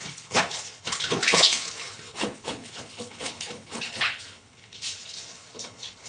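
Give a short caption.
Metal scraper scraping loose filler and paint off a plasterboard ceiling, in many short, irregular strokes. The filler has come loose where the paper joint tape has lifted off the board.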